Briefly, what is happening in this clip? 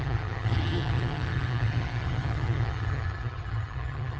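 Dodge pickup's Cummins diesel engine heard at the tailpipe of a new Banks Monster 4-inch cat-back exhaust with muffler.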